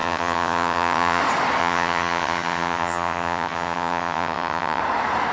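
Steady engine drone with an even rushing noise over it, fitting the fishing boat's engine as the vessel motors past.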